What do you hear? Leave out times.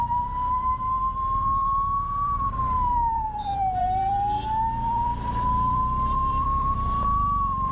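Ambulance siren wailing.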